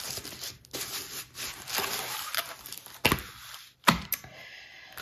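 Diamond painting canvas under its clear plastic film rustling and crinkling as it is rolled back by hand and pressed flat, with two louder crackles in the second half.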